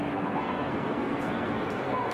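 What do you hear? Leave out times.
Electric train running at a station platform: a steady rumble.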